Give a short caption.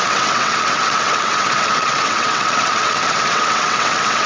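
Mobile rice mill running steadily: its engine and milling machinery make a constant drone with a steady high whine, while milled rice streams out of the chute.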